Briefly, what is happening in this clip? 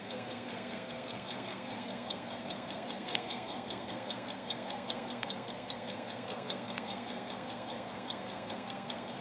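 Illinois Watch Co. pocket watch movement ticking with a fast, even beat, running after being freshly cleaned, reassembled and lubricated.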